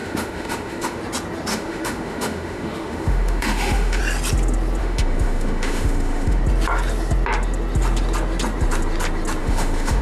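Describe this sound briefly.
Chef's knife chopping peeled cucumber on an end-grain wooden cutting board: runs of quick light taps of the blade on the wood, with a few louder single knocks.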